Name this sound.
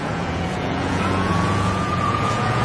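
siren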